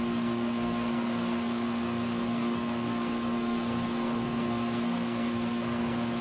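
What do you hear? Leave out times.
Industrial machinery running with a steady hum.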